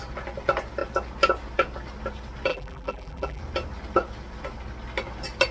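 Wooden spatula knocking and scraping inside a small stainless steel saucepan as sauce is scraped out, an irregular run of light taps, two to three a second, each with a short metallic ring.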